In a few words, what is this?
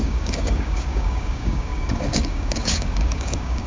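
jar lid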